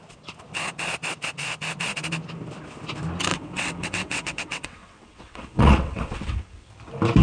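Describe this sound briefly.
Tissue rubbed in quick strokes over a glued PVC-and-aluminium disc.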